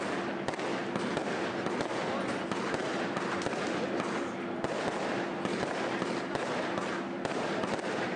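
A firework cake firing shot after shot, with sharp reports about twice a second as the stars launch and burst.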